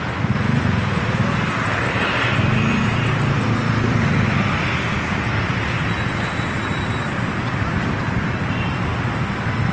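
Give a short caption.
City street traffic: cars and motorcycles driving past, their engines swelling and fading over a steady traffic hum.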